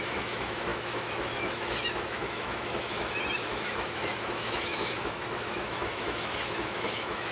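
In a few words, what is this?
corella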